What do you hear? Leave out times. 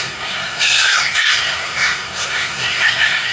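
Cockatoos calling.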